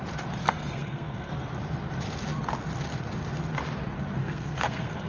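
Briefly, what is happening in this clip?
A dry lump of packed grainy sand crumbled by hand into a metal basin: gritty crumbling and powder pouring, with a few sharp ticks of small pieces striking the basin, over a steady low background rumble.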